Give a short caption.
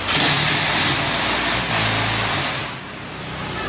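Pallet-free concrete block making machine running: a steady low hum throughout.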